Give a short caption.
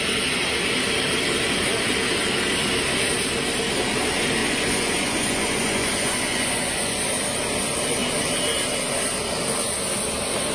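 Steady high-pitched whine over a rushing roar from a military transport jet's engines running on the apron.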